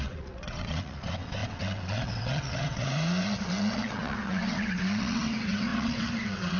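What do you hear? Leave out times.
BMW sedan doing donuts.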